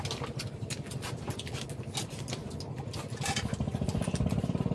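Small crackling clicks of boiled shrimp shells being peeled and crunchy chewing. A low, rapidly pulsing rumble comes in about three and a half seconds in and grows louder.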